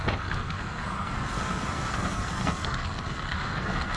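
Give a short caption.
Wind buffeting a road bike's handlebar-mounted action camera at race speed, about 26 to 29 mph, over a steady rumble of tyres on pavement.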